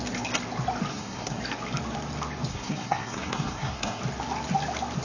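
Bubble wrap and plastic bendy straws crinkling and crackling in irregular small clicks as hands fold and tuck the edges of the panel, over a low steady hum.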